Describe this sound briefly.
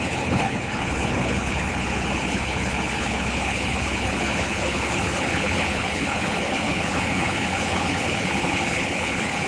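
Inside the cabin of an MSRTC state transport bus under way.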